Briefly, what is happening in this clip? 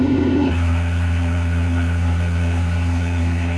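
Outboard motor on a Carolina skiff running at a steady speed, driving the boat across the lake with a constant engine note.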